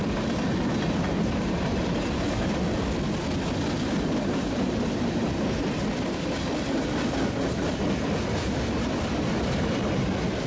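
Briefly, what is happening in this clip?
Train rolling past on the shoo-fly detour track: a loud, steady rumble of wheels on rail that holds level throughout.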